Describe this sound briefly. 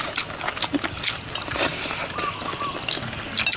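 People eating: chewing and lip smacks, with chopsticks and spoons clicking against ceramic bowls in many short, irregular clicks.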